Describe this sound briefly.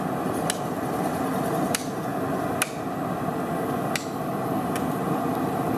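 A cleaver chopping through a hog's head and bone on a wooden pallet.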